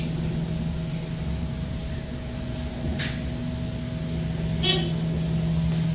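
Steady low mechanical hum of a large store's interior, with a faint click about two and a half seconds in and a short, sharper clack about four and a half seconds in.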